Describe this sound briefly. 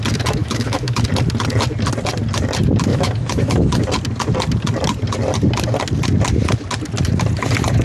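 Horse hooves clip-clopping in a fast, even beat on a hard road surface.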